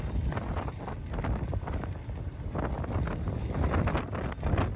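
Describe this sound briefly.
A long freight train of enclosed car-carrier wagons rolling steadily past behind a Class 66 diesel locomotive, with heavy wind buffeting the microphone.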